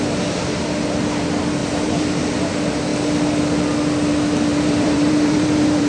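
Steady rushing noise with a steady low hum running through it.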